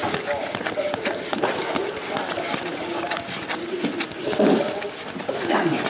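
Trading cards being flipped through by hand: a run of quick flicks and slides of card stock against the stack, with one louder rustle about two-thirds of the way through. Faint voices are heard behind.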